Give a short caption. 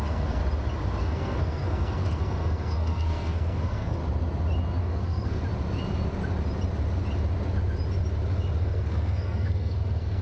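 Freight train of multilevel autorack cars rolling past: a steady deep rumble of steel wheels on rail.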